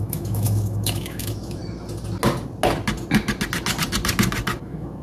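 Two sharp knocks, then a metal fork beating an egg in a plastic container: rapid clicking, about eight taps a second, that stops near the end.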